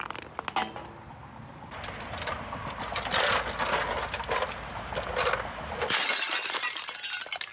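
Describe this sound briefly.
Glass bottles breaking. There are three bursts of shattering glass and clinking shards.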